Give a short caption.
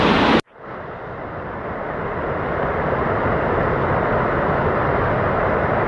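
Rushing water of a rocky stream's rapids, a steady full rush.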